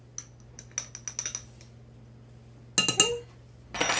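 Measuring spoon ticking and scraping against the rim of a small cream of tartar jar as a teaspoon is scooped and levelled. A louder clink with a brief ring comes about three seconds in, and a short scrape just after four seconds.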